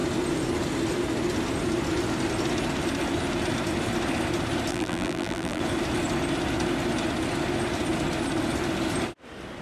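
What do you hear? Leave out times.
Steady industrial machinery running.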